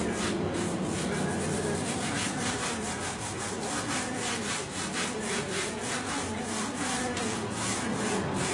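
Paintbrush brushing oil paint onto canvas in quick, even back-and-forth strokes, about five a second.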